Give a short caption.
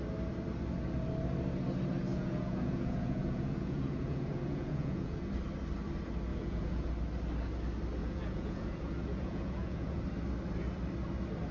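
Low-floor city bus's diesel engine and road noise heard from inside the passenger cabin, running steadily as the bus travels.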